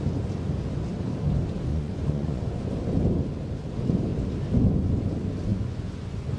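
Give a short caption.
Thunder from a lightning strike about 2 km away, with rain falling. A low rumble builds.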